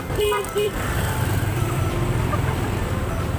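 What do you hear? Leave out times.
Motor scooter riding in town traffic: steady engine and road-wind noise.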